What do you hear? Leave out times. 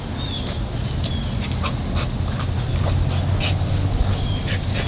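A dog whimpering in short high squeaks while it noses a brick across a grassy yard, with many light clicks and occasional low thuds.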